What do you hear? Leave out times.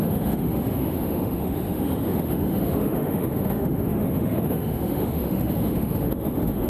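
Wind noise on the microphone of a paraglider's harness-mounted camera in flight: a steady, loud, low rumble of airflow.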